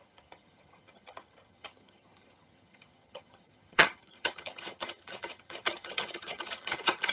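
Small hand-tool clicks and scrapes: an X-Acto hobby knife, run back-side first along the RC plane's rudder seam where a polycrylic coat has sealed it. Mostly faint ticks at first, then a sharp click about three and a half seconds in, followed by a quick run of small clicks and scratches.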